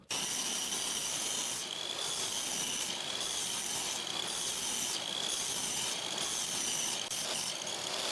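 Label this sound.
miter saw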